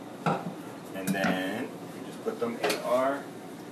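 Chef's knife slicing sweet plantains into rounds and knocking on a wooden cutting board: a sharp knock about half a second in and another near three seconds.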